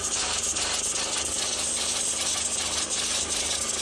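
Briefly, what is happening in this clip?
Cordless Coiljet power washer spraying a steady jet of water onto a mini-split's blower wheel: an unbroken hiss of spray, with a low steady hum underneath.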